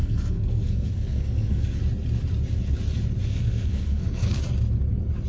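Steady low rumble of a car engine idling, heard from inside the cabin, with a brief soft rustle a little before four and a half seconds in.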